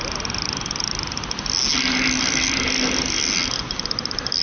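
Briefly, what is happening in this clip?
Spinning reel being cranked to retrieve the line, its gears giving a fine, even whirring rattle.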